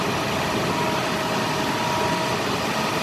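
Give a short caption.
International DT466 7.6-litre inline-six turbo diesel idling steadily in a bucket truck.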